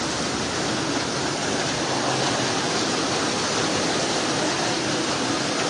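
Floodwater rushing down a street in a strong, steady torrent.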